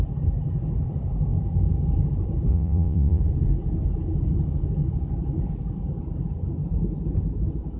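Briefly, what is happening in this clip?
A car driving, heard from inside the cabin: a steady low rumble of engine and road noise.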